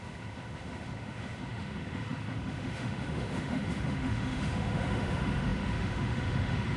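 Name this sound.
freight train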